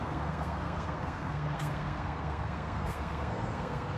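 Steady outdoor traffic noise, a low rumble of passing cars, with a few faint ticks.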